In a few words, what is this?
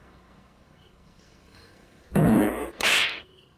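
fart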